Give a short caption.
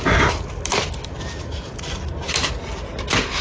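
Paper and plastic packaging of a folding fan being handled and opened: scattered sharp crackles and tearing in the first part.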